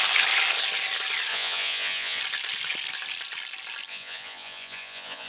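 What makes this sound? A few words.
frying fish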